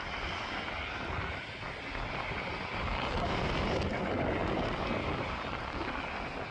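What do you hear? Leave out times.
Boeing 777-300ER's twin GE90 turbofans at takeoff thrust: a loud, steady jet-engine rumble with wind on the microphone.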